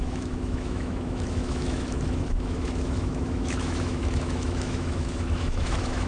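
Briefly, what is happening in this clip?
Strong wind buffeting the microphone in a steady low rumble, over the even drone of the car ferry Ocean East's diesel engines carried across the water.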